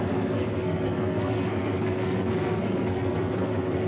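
Steady background noise with a constant hum.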